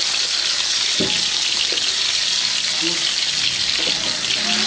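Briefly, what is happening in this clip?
Poa fish sizzling as they fry in oil in a metal karahi, a steady hiss, while a wooden spatula moves and turns them.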